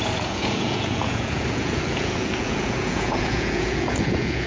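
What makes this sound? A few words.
vehicle engine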